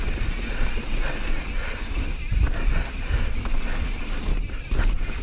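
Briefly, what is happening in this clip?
Mountain bike ridden along a dirt singletrack trail: wind buffeting the camera microphone as a deep rumble over tyre and trail noise, with a couple of sharp knocks from the bike over bumps.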